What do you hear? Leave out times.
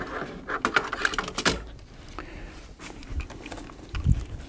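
Handling noise from a rifle and a small tool at a workbench.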